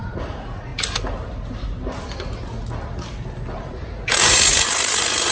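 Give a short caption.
Cordless impact wrench, a Makita DTW285 copy, hammering on a car's lug nut.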